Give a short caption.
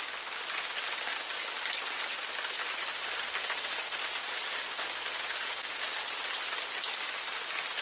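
Steady rain.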